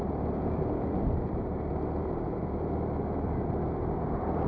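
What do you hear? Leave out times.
Ride on a scooter: steady wind rush over the mic, mixed with the scooter's engine and road noise. It stays at a constant loudness, with small rises and falls in the low rumble.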